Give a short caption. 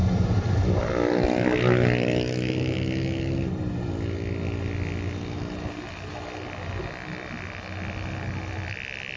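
Kubota rice combine harvester's diesel engine running steadily under load as it cuts rice, a constant low hum.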